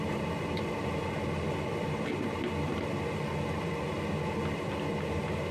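A small plastic food-chopper bowl, closed with a little hot water inside, is shaken to rinse it out, giving a few light plastic knocks between about two and two and a half seconds in. A steady low hum runs underneath.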